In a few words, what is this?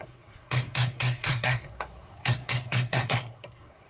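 hand saw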